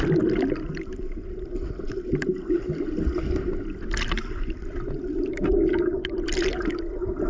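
A splash as swimmers plunge into a pool, then the muffled rumbling and bubbling of the water heard from underwater, with short bubbly crackles now and then.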